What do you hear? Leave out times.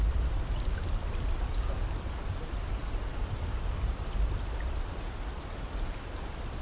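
Steady rain: an even hiss of rainfall with scattered drop ticks and a low rumble underneath.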